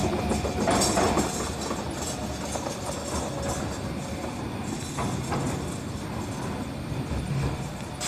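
A tram moving off along the track, its wheels clacking over the rails a few times, its running sound fading as it goes into the distance.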